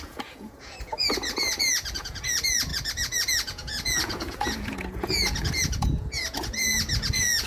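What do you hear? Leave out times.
Small birds chirping: a dense, continuous run of short, high, quick chirps. A low rumble runs underneath for the first two-thirds and stops.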